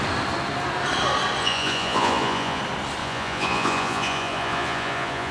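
Tennis balls bouncing and being hit on an indoor hard court: a few sharp knocks over the steady din of a large hall with distant voices, and short high squeaks of shoes on the court. The sound cuts out for an instant near the end.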